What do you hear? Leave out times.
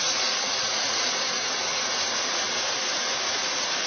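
Dahlstrom coil slitting line running, steel strip feeding through the slitter knives and over the roller tables: a loud, steady machine noise with a faint hum.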